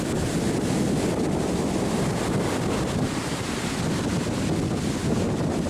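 Heavy surf after a storm: big waves crashing and foaming up the sand and over rocks in a steady wash, with wind buffeting the microphone.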